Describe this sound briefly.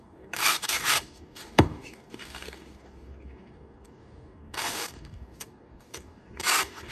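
Bricklaying by hand: a steel trowel scraping and slicing mortar against bricks in about four short strokes.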